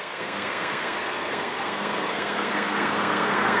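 Outdoor background noise on a car lot: a steady rushing hiss with a faint low hum, growing slowly louder, like traffic or a nearby machine.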